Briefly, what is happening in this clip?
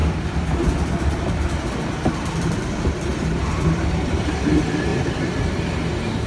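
A Randen (Keifuku Electric Railroad) single-car electric tram pulls slowly into the platform. Its motor and wheel rumble grows steadily louder as it comes alongside, with a couple of sharp clicks from the wheels on the track.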